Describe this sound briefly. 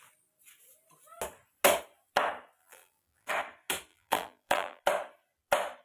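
Machete chopping into a green bamboo pole resting on a wooden block.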